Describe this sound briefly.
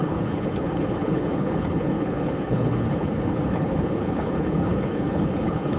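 Steady noise inside a car cabin: the engine and heater-defroster fan running, with no change in level.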